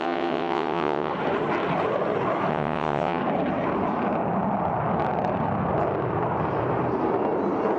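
Eurofighter Typhoon's twin EJ200 turbofan engines as the jet climbs steeply in a display: loud, steady jet noise.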